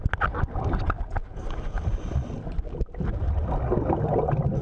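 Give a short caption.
Scuba diver breathing through a regulator underwater.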